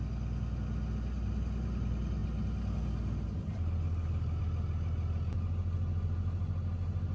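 Diesel pickup with a 24-valve Cummins, heard from inside the cab while driving: a steady low engine drone. The engine note changes about three and a half seconds in.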